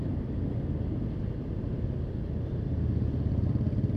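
Motorcycle engine running steadily at low riding speed, a low hum with a rush of road noise over it.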